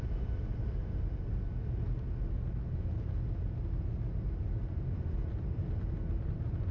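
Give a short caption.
Boeing 737-800 airliner taxiing, heard inside the cabin over the wing as a steady low rumble from its CFM56 turbofan engines at low thrust, with a faint steady whine.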